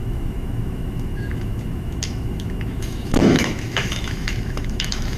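Cap popping off a tightly twisted thin plastic water bottle: one sharp, loud pop about three and a half seconds in as the compressed air inside escapes all at once. A few small crinkles of the plastic come just before and after it.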